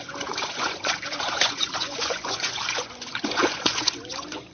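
Hands splashing and sloshing in shallow muddy water while grabbing a fish, with dribbling and trickling water. The splashing dies down about four and a half seconds in.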